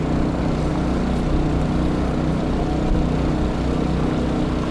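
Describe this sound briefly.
Small Honda 2000 portable generator's engine running at a steady speed, a constant hum with an unchanging pitch.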